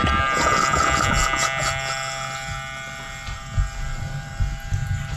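Sea-Doo OEM electric bilge pump running in a nearly empty bucket of water. Its small motor gives a steady buzzing whine that fades over the first few seconds, and from about half a second in it sputters as it draws in the last of the water and air. Irregular low knocks follow in the second half.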